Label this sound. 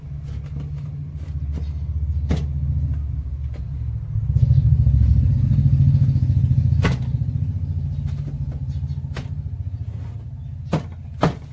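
engine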